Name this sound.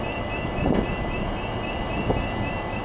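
warning alarm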